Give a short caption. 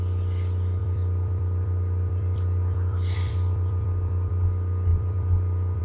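Steady low electrical hum with a few fainter steady tones above it, under a quiet room.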